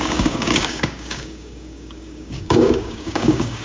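Unboxing handling: plastic packaging rustling and cardboard being moved around inside a tool bag, with one sharp knock a little under two and a half seconds in and a few lighter taps after it.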